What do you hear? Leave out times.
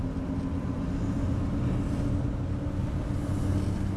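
1950 DeSoto's flathead straight-six heard from inside the cabin while driving, its note climbing slowly as the car gathers speed.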